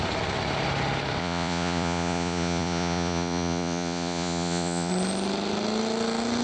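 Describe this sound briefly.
Turbocharged diesel engine of a Chevrolet pickup working flat out pulling a sled.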